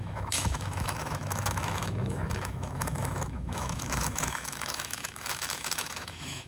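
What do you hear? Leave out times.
Small plastic clicks and rustles of a segmented twist-snake puzzle being turned joint by joint in the hands, with a few sharper clicks along the way.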